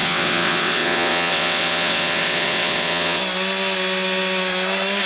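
ECHO two-stroke chainsaw revving up to full throttle within about a second and holding steady speed as the chain cuts through a pair of work pants into the log beneath, then dropping back toward idle near the end. The engine does not bog: the fabric neither stops nor slows the chain.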